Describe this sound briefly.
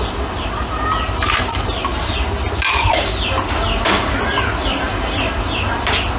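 Chickens chirping and clucking.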